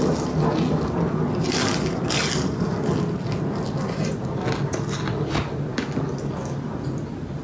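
Biting into and chewing crispy deep-fried whole chicken: two louder crunches about one and a half and two and a half seconds in, then quieter crackly chewing.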